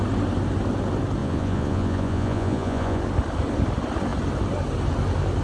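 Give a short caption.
USMC CH-53E Super Stallion heavy-lift helicopter, its three turboshaft engines and seven-bladed main rotor running loud and steady as it hovers low and descends to land.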